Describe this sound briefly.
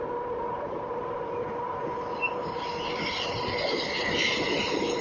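Electric bike's hub motor whining steadily at cruising speed over wind and tyre noise.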